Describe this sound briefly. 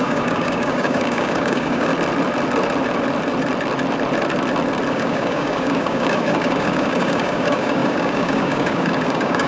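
The Pratt & Whitney PW4000 jet engines of a Korean Air Airbus A330-300 run steadily as it departs.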